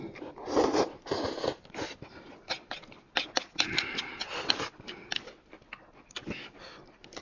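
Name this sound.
eating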